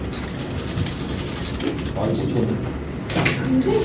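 Low, indistinct voices of people talking, with a single short knock about three and a half seconds in.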